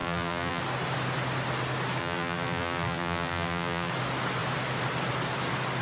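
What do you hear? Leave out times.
Steady, even rainfall at night, falling on foliage, with a low steady hum underneath.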